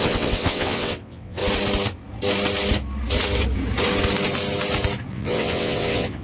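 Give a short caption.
Stick (arc) welding on steel.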